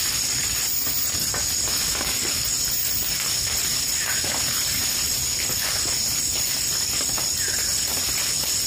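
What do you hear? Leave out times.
Steady, high-pitched drone of a rainforest insect chorus, in two close pitches, with faint scattered clicks and small snaps from kindling being worked and catching fire.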